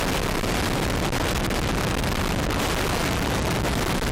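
Heavy wind buffeting the microphone while travelling, a loud, steady rush with the running noise of the vehicle underneath.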